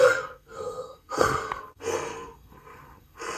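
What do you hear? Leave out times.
A person's short, breathy grunts of effort.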